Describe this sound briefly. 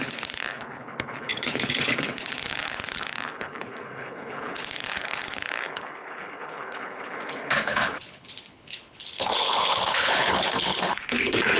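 Small plastic balls rolling and clattering down a curved wooden marble-run track, a dense rattle of clicks and knocks.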